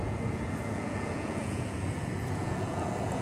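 Steady low rumble of outdoor city background noise, even throughout with no distinct events.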